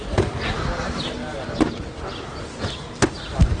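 A football being struck in play: four sharp thuds of the ball off feet and hands. The last two come in quick succession near the end.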